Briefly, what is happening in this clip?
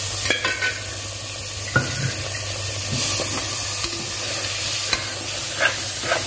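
Pieces of boiled mutton sizzling as they go into hot masala in an aluminium pressure cooker, with a metal ladle scraping and clicking against the pot as it stirs them in. The steady frying hiss marks the stage where the meat is sautéed in the masala.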